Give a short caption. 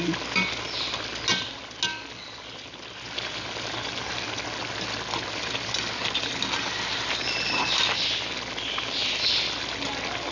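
Fried fish and potato slices sizzling in a pot over a gas burner, with a slotted spoon stirring them and knocking against the pot a few times.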